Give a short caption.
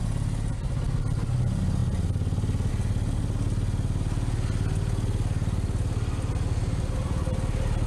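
Motorcycle engine running steadily at low riding speed.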